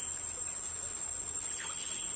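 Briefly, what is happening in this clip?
Feet wading through a shallow stream, the water sloshing irregularly, over a steady high-pitched drone of insects.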